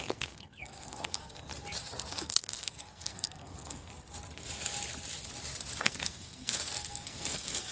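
Dry twigs and sticks rustling, crackling and snapping as they are broken by hand and packed into a clay stove, with a few sharper cracks now and then.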